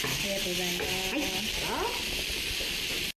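Venison sizzling on a hot skillet over a tabletop gas burner, with a few sharp clinks from chopsticks and dishes. The sound cuts off suddenly near the end.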